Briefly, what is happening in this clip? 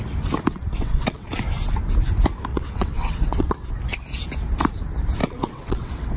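Tennis rally on an outdoor hard court: sharp pops of racket strikes and ball bounces, with players' footsteps on the court surface, over a steady low rumble.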